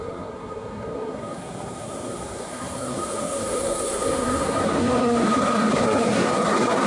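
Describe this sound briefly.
ÖBB class 1016 Taurus electric locomotive hauling Intercity coaches running in close by.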